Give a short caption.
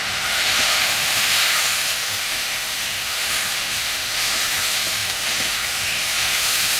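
Wet ginger and green chilli paste sizzling in hot mustard oil with fried potatoes in an aluminium kadai, stirred with a metal spatula.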